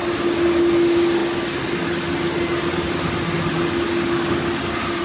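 A steady electric motor hum at one constant pitch over a soft hiss.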